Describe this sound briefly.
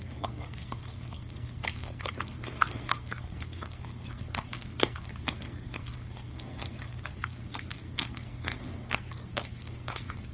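German Shepherd licking and smacking at peanut butter on a spoon: faint, irregular wet mouth and tongue clicks, with a steady low hum underneath.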